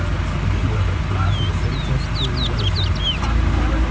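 Caged towa towa finch singing a short phrase of about eight quick, high chirps, starting about one and a half seconds in and lasting under two seconds, over a steady low background rumble.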